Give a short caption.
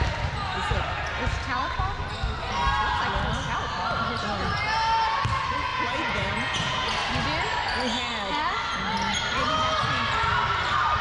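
Indoor volleyball rally: the ball being struck and bouncing on the hardwood court, over a steady background of player and spectator voices in a large gym.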